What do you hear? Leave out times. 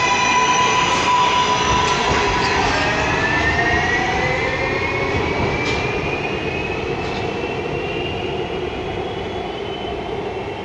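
R143 subway train pulling out and accelerating away.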